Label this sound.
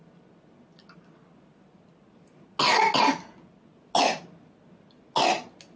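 cough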